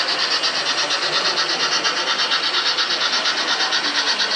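O-scale model steam train running along the track, giving a steady rasping sound with a fast, even pulse.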